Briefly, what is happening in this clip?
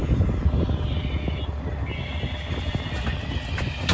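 Ram dually pickup's engine idling with a steady low hum.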